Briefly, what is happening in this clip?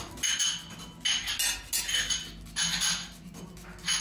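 Handheld truffle slicer shaving a truffle over a plate of pasta: a series of short metallic scraping strokes, about six at irregular intervals, some with a faint ring.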